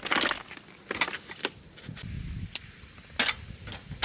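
Cooking and camping gear being handled: a string of sharp clinks and knocks, with a cluster of them at the start.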